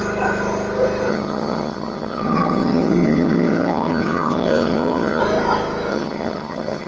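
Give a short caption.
Mini excavator's small diesel engine running at a distance, its note rising and falling as it works.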